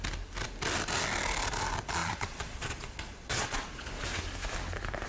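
Metal zip of a zip-around wallet being drawn along its edge: a long zipping run about half a second in, then a couple of sharper scrapes.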